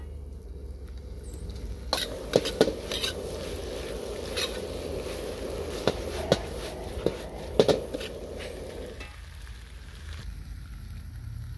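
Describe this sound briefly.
Stainless steel ladle scraping and clanking against a carbon-steel wok during stir-frying, with many sharp metal knocks, while squid, onion and tomato sizzle in the hot pan. A steady low rumble runs underneath.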